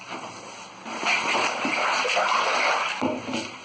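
Water splashing and sloshing inside a 3,000-litre water tank, starting about a second in, with a single knock near the three-second mark.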